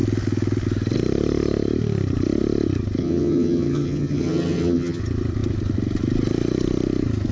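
Kawasaki KLX110 pit bike's small single-cylinder four-stroke engine, heard close up from on the bike while it is ridden over dirt, its revs rising and falling several times.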